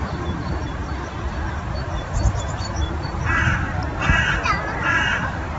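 A crow cawing, about four harsh calls in quick succession starting about halfway in.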